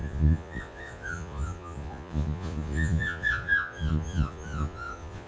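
5-week-old Australian Shepherd puppies whimpering and yipping: a string of short squeals that fall in pitch, coming thickest about two and a half to four and a half seconds in, over irregular low bumps.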